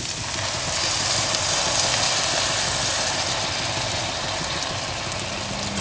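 Hot beef broth ladled into a pan of dried, toasted risotto rice with radicchio, sizzling on contact; the sizzle swells about a second in and then slowly eases.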